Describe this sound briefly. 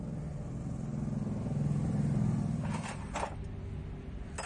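Truck-repair yard noise.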